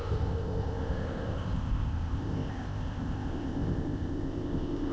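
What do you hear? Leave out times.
Street traffic over a steady low rumble.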